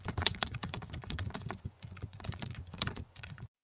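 Rapid, irregular clicking of typing on a keyboard, stopping shortly before the end.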